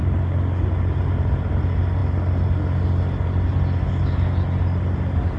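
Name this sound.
mechanical rumble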